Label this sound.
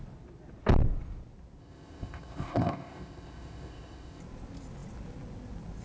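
car door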